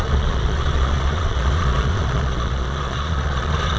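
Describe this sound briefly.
Yamaha MT-07's parallel-twin engine running steadily at highway cruising speed, mixed with the rush of wind over the bike and the mounted camera.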